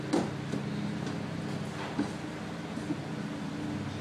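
A spoon stirring macaroni and cheese in a metal pot, with one sharp knock against the pot about a third of a second in and a few lighter clicks after, over a steady low hum.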